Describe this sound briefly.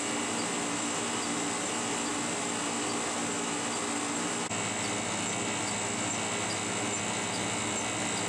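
CTI-Cryogenics 9600 helium compressor for a cryopump running with a steady mechanical hum and hiss.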